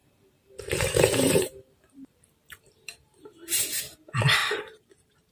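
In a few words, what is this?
slurping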